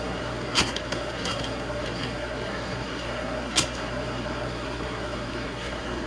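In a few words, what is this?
tool holder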